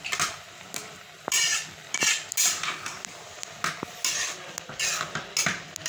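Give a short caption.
A spoon clinking and scraping against a metal cooking pot while rice is stirred together with jaggery syrup and dry fruit.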